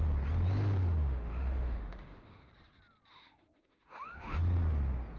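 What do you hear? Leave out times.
E-flite Turbo Timber Evolution's electric motor and propeller whining close to the microphone, the pitch rising and falling with several short surges.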